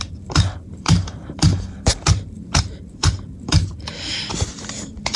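A steady run of sharp taps, about two a second, as hands handle and knock paper cutouts against each other. There is a short rustle of paper about four seconds in.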